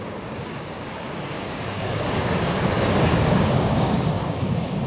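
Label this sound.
sea waves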